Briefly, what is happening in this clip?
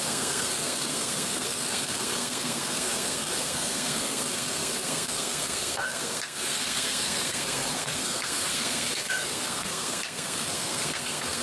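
Beef patties sizzling steadily on a flat-top griddle.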